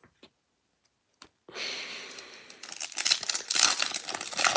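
Foil wrapper of a Panini Prizm football card pack being torn open and crinkled, starting about one and a half seconds in after a few faint ticks of cards being handled. The crinkling comes in irregular, uneven bursts.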